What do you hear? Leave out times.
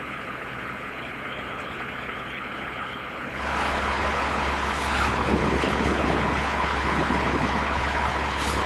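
Fire-truck engines running steadily, a continuous mechanical drone.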